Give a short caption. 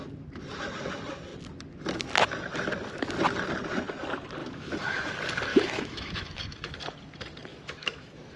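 Rustling and scuffing of a fleece sleeve rubbing across a body-worn camera, with scattered clicks and knocks.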